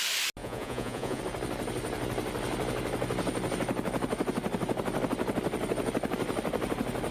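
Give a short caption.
A small waterfall rushes steadily.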